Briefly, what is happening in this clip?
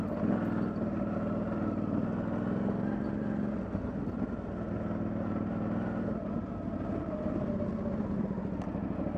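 Motorcycle engine running steadily at low speed on rough ground, its pitch rising and falling gently with the throttle.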